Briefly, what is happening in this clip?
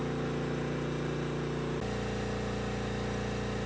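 Tanabe H-74 reciprocating marine air compressor running steadily under test, a loud, even mechanical hum.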